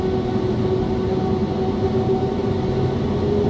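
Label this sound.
jet engine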